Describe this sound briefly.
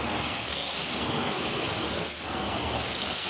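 Carpet extraction wand spraying and sucking as it is pushed and pulled across carpet.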